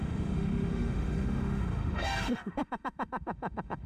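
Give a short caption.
Motor scooter engine running at riding speed, its pitch rising and falling with the throttle, over wind noise on an onboard camera.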